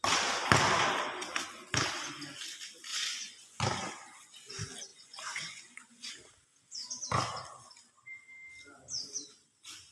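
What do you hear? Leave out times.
Basketball in play on a concrete court under a metal roof: several sudden bangs and thuds, each ringing out briefly. Voices call out, and small birds chirp now and then.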